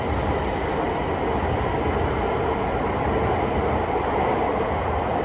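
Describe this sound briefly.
Coupled E5-series and E6-series Shinkansen train pulling out of the station platform and gathering speed, with a steady rumble of wheels on rail and the running gear as the cars slide past.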